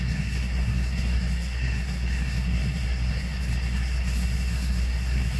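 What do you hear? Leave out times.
Model-train sound decoder and subwoofer playing the diesel rumble of EMD SD40-2 locomotives with 16-cylinder engines, working hard under load as a heavy train struggles up a steep grade.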